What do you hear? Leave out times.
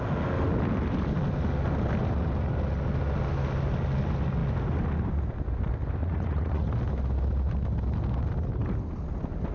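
Airwolf powered parachute's engine and propeller running steadily in flight.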